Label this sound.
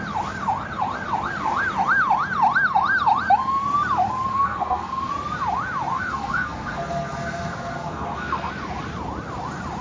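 police siren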